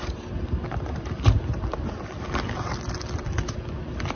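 Plastic poly mailer and its wrapping crinkling and rustling as it is handled and pulled apart, over a low wind rumble on the microphone, with one sharper bump about one and a half seconds in.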